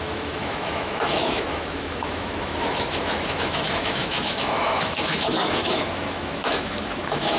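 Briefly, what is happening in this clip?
Knife sawing through a cooked ribeye steak on a wooden cutting board: several bouts of quick back-and-forth rasping strokes, with a few separate knocks in between.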